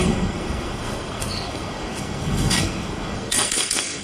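Industrial tape-binding sewing machine being switched on: a switch click at the start, a brief faint high beep about one and a half seconds in, and a quick run of four sharp clicks near the end.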